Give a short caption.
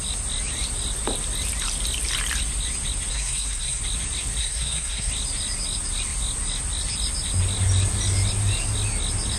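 Insects trilling steadily in a high, fast-pulsing buzz, with small birds giving many short falling chirps over a low rumble.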